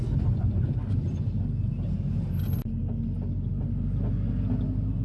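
Minibus engine and road rumble heard from inside the passenger cabin while driving, with a steady engine hum that edges up in pitch near the end.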